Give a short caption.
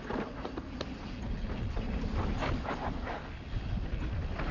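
Mountain bike descending a loose, dusty trail.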